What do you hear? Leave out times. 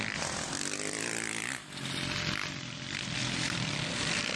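Motocross dirt bike engines revving hard as the bikes race past on a dirt track, the pitch rising and falling as they accelerate, shift and pass.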